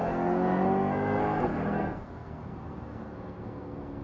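Corvette C8 E-Ray's 6.2-litre V8 through a titanium valved exhaust, heard from inside the cabin: pulling hard with rising pitch, with a sharp crack on an upshift about one and a half seconds in. Just after two seconds the throttle comes off and the engine falls to a quieter, steady cruise.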